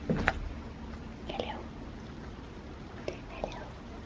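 Soft whispering, with a couple of light clicks near the start.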